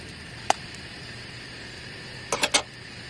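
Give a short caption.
Pork belly cooking in a small frying pan on a camping gas burner.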